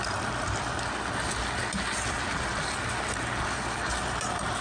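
Chicken pieces sizzling in hot oil in a stainless steel pan, a steady frying hiss. A few sharp clicks of metal tongs against the pan come as the pieces are turned.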